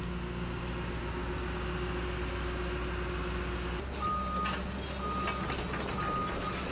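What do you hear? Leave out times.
Caterpillar 319D L excavator's diesel engine running steadily.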